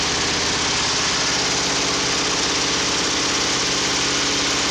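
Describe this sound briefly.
Ford 460 big-block V8 in a 1965 Ford F100 idling steadily on its first run in 15 years, with the transmission in reverse to circulate the transmission fluid.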